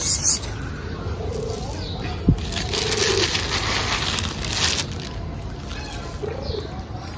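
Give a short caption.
Outdoor street ambience with a steady low rumble: a plastic bag of dry cat kibble rustles while the food is handed out.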